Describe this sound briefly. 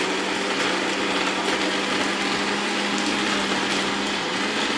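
Kenwood countertop blender running at one steady speed with a steady motor hum, blending almonds, ice, sugar and milk into a drink.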